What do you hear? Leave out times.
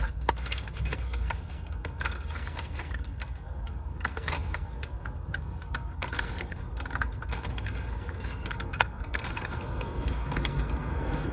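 Plastic steering-wheel trim and clips being handled and fitted together: scattered small clicks and rattles.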